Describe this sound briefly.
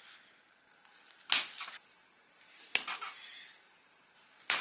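Pressure flaking a stone biface with an antler tine.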